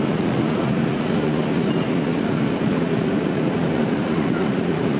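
A grid of racing superbikes with their engines running at idle, merging into one steady engine din.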